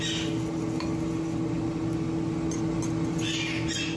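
Metal fork stirring flour in a bowl: scratchy scraping swishes near the start and again about three and a half seconds in, with a few light clicks of the fork against the bowl, over a steady low hum.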